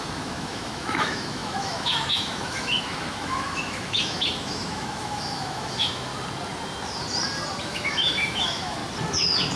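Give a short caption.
Small songbirds calling: scattered short high chirps.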